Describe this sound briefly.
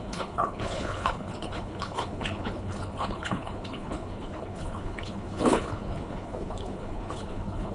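Eating by hand from plates of water-soaked rice: fingers squishing the wet rice, chewing, and scattered short crunches and clicks.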